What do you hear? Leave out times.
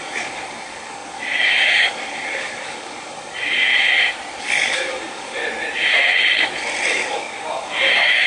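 A sleeping brindle boxer puppy, a short-muzzled breed, snoring.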